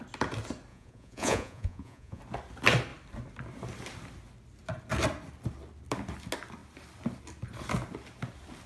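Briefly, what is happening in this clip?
A cardboard gift box being cut open and handled: a blade scraping through packing tape and cardboard, with irregular clicks, scrapes and rustles of the flaps and packing.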